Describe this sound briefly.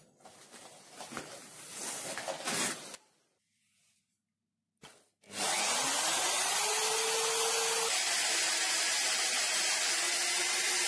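Rotary hammer, set to drill without hammering, driving a lathe-mounted drilling head.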